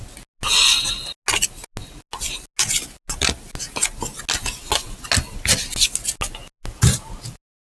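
Trading cards being handled and flipped through one by one: a faint, irregular run of light clicks and taps, a few a second, with a short rustle about half a second in.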